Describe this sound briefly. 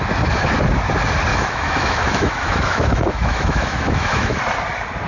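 Metro-North train's horn.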